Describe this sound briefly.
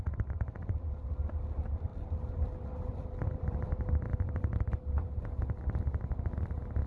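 Bus heard from inside the cab while it is driving.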